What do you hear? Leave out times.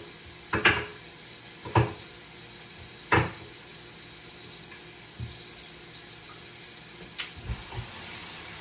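Kitchen clatter: irregular sharp knocks and clinks of pots, dishes and utensils being handled, about fifteen separate strikes spread through, over a steady low hum.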